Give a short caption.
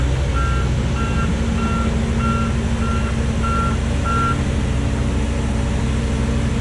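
Heavy diesel engine of a Volvo crawler excavator running steadily under load while it digs and swings.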